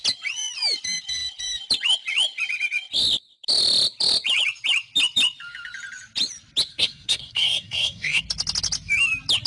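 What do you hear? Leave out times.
Asian pied starling (jalak suren) singing continuously and vigorously: a dense, varied run of clear whistles, sliding notes, rattling chatter and squawks with hardly a pause.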